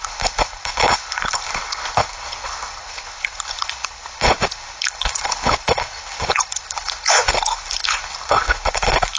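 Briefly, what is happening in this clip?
Chewing gum being chewed close up.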